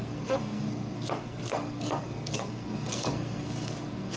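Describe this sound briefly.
Kitchen knife chopping onion on a wooden cutting board.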